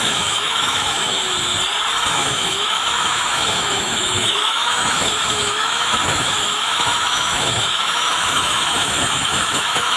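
Angle grinder with an abrasive sanding disc running against a razor's handle, a steady whirring grind. The motor's pitch dips and recovers about once a second as the disc is pressed on and eased off, then holds steadier in the second half.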